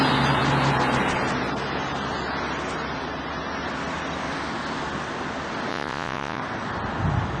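Road traffic noise: a passing vehicle's hum fades out in the first second or two, leaving a steady hiss of road noise.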